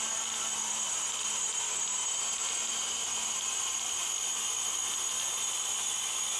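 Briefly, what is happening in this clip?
Homebuilt quadcopter's motors and propellers whirring in flight, with a steady high whine over a lower pitch that wavers up and down as the throttle changes.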